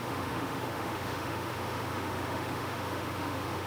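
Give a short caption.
Electric fan running steadily in the room, a constant low hum with a light hiss.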